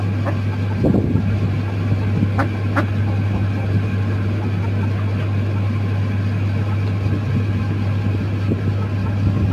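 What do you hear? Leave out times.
A steady low hum, like a motor running, with scattered small taps and clicks as ducks and chickens peck at food in trays and bowls.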